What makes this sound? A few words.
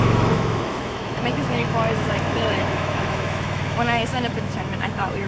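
engine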